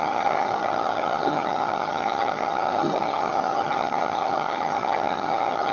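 Handheld hair dryer running steadily: a constant rush of air with a steady motor whine.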